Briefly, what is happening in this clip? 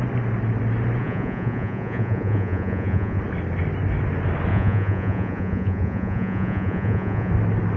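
Jet ski engine running steadily under way.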